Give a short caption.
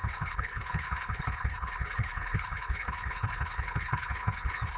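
Vintage 1945 single-cylinder stationary engine of a milking-machine outfit, running steadily with an even, rapid exhaust beat and a steady high hum over it.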